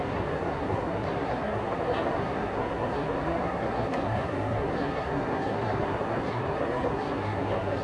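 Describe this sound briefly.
Steady low rumble and hum of a large container ship passing.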